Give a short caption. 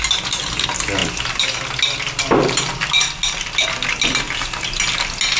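A utensil stirring and scraping in a pot of sizzling food.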